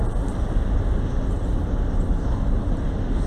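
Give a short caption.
Steady low rumble of room noise in a large auditorium, with indistinct murmured conversation in the background.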